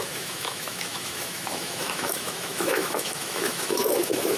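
Young macaque chewing and smacking on a banana: faint, irregular wet clicks that come thicker and louder in the second half.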